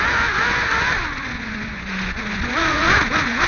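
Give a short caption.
Small nitro glow engine of a 1/8-scale Team Associated RC8B buggy, heard close up from on board, revving hard and falling back to a low idle again and again as it is driven around the track.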